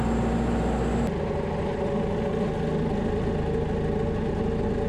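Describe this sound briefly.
Farm tractor engine running steadily while driving with a hay bale on the front loader, with a thin high whine over the engine note for much of the time.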